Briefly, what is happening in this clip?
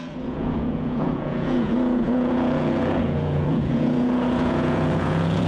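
Classic racing car engines at full throttle, one car after another. The pitch climbs through each gear and drops back at every shift.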